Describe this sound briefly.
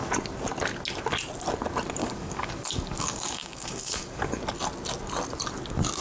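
Close-miked biting and chewing of grilled lamb meat.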